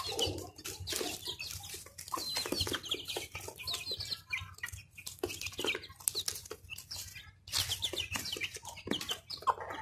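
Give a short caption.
Chickens and half-grown chicks feeding off flattened cardboard: many quick pecking taps, with peeping and soft clucking throughout. The clucking grows louder a little past the three-quarter mark.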